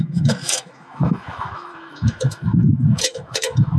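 Sharp clicks and light knocks of the clamp-on ultrasonic transducer's metal mounting frame and covers being handled and fitted: a few clicks in the first second and two more about three seconds in, over low handling rumble.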